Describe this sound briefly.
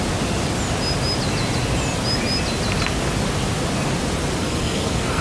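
Songbirds singing.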